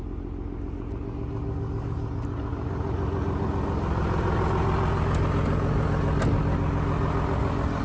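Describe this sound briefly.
Renault T430 truck's 11-litre six-cylinder diesel idling steadily in neutral.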